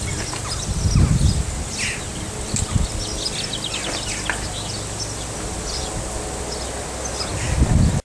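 Outdoor ambience: a low rumble of wind on the microphone, with faint bird chirps and a few light clicks. The sound cuts off abruptly near the end.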